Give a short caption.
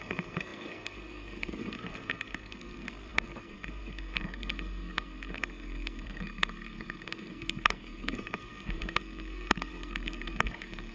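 Yamaha dirt bike engine revving up and down as it is ridden hard along a muddy trail, its pitch repeatedly rising and falling. Many sharp knocks and clatters come through from the bike over rough ground.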